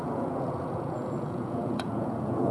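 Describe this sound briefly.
Boeing 737-800's CFM56-7B jet engines as the airliner climbs out overhead after takeoff.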